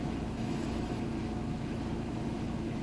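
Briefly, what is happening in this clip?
Steady mechanical room hum, like a fan running.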